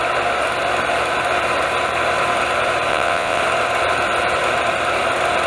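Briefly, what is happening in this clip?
Film projector running.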